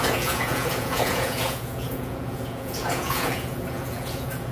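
Water splashing and swishing as boiled wheat noodles for milmyeon are rinsed by hand in cold and ice water in a sink, over a steady low hum.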